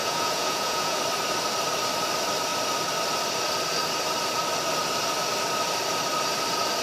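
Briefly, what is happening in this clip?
2002 Ford Explorer engine idling steadily under an open hood, an even rush of noise with a thin steady whine over it.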